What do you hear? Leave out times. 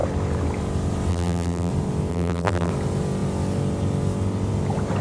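Small petrol engine of a crop power sprayer running steadily at constant speed, driving the pump that feeds the spray lance.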